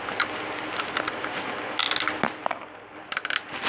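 Plastic Lego pieces clicking and rattling as they are handled and pressed together, with scattered light clicks, a quick cluster of clicks about halfway through topped by one sharp click, and a few more clicks near the end.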